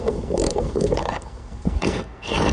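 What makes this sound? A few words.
power tool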